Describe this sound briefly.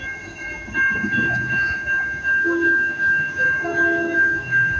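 Horn of an approaching NJ Transit PL42AC diesel locomotive sounding three blasts.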